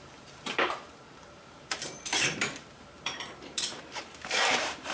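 Small metal parts and a screwdriver being handled: a scattering of light metallic clinks and short rattles, the longest about four and a half seconds in.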